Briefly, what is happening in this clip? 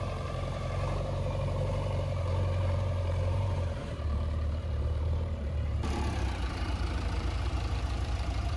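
JCB 3DX backhoe loader's diesel engine running as the machine drives, its note shifting up and down with the throttle.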